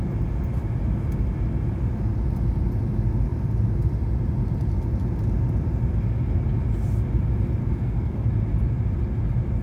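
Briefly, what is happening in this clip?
Steady low rumble of engine and airflow noise inside a Boeing 737's cabin as it descends on approach to landing.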